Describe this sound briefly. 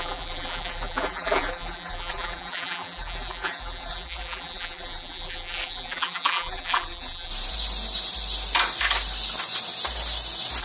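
A steady, high-pitched chorus of insects, with scattered light clicks and knocks.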